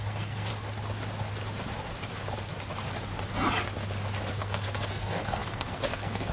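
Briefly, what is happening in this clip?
Hoofsteps of several weaned beef calves walking across a packed dirt pen, a scatter of soft irregular steps.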